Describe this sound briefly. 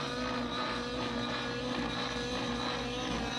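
Nitro glow engine of a radio-controlled helicopter flying overhead, its high whine wavering up and down in pitch as the load changes through the manoeuvres.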